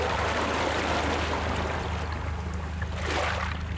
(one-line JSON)
{"title": "Saltdean, East Sussex, UK - Saltdean shoreline", "date": "2015-04-08 10:36:00", "description": "Standing on a rock in the water, at the point where the waves were breaking on the shore, and facing down the beach so that waves approach form the left and fade away from the right.\n(zoom H4n internal mics)", "latitude": "50.80", "longitude": "-0.04", "altitude": "3", "timezone": "Europe/London"}